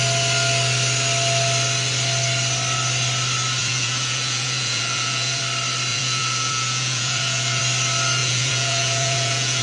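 Fadal VMC5020A vertical machining center's spindle running steadily at 7,500 rpm, commanded forward (M3), a steady hum with fainter higher tones above it.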